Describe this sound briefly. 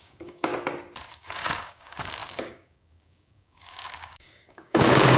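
Plastic knocks, clicks and rustling as the parts of a Kiwi 4105 canister vacuum cleaner are handled and fitted together: floor brush, extension tube and hose.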